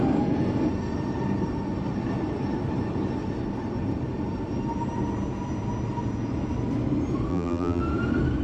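The Boeing 737-900ER's CFM56-7B turbofan engines heard from inside the cabin: a steady whine over a low rumble while the jet turns onto the runway. About six and a half seconds in, the whine starts rising in pitch as the engines spool up for the takeoff roll.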